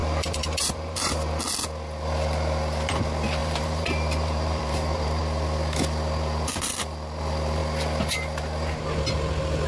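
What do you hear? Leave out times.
Galvanized steel tube handled on a steel workbench: scattered clicks and knocks of metal on metal over a steady low hum.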